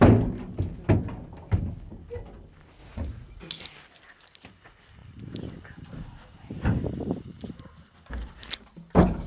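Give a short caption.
A horse's hooves stepping on a trailer floor.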